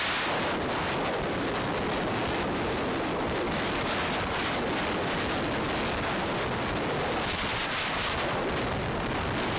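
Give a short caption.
Rigid-inflatable boat running fast at sea, its three Yamaha 350 hp outboards under a steady loud rush of wind on the microphone and water and spray along the hull.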